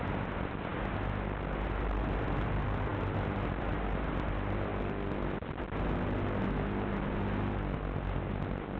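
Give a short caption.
Electric motor and propeller of an FPV flying wing running in flight, a steady buzz with wind rush over the onboard microphone.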